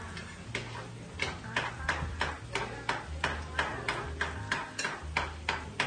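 A utensil beating eggs in a small blue enamel pot, clicking against the pot's sides in a steady rhythm of about three strokes a second.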